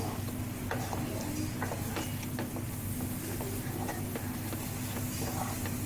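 Wooden spatula stirring and scraping a thick onion-pickle paste around a frying pan, with irregular clicks of the spatula against the pan, over a steady low hum.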